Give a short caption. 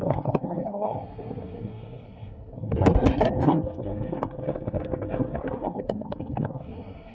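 Scuba diver's breathing through a regulator, heard underwater.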